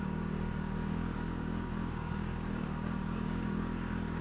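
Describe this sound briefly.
KTM Duke 390's single-cylinder engine running as the motorcycle is ridden, the revs rising and falling several times with the throttle.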